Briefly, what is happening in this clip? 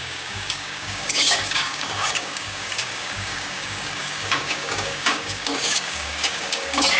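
Spiced mutton pieces sizzling as they fry in a pressure-cooker pot.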